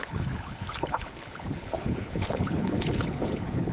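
Wind rumbling on the microphone over shallow seawater sloshing, with a few sharp splashes.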